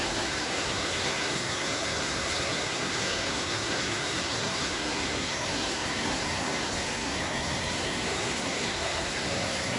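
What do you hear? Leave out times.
Waterfall and stream water rushing steadily, an even unbroken hiss with no change in level.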